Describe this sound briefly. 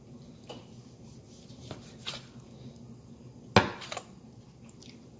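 A long slicing knife cutting through smoked brisket on a plastic cutting board, with scattered clicks and knocks as the blade meets the board.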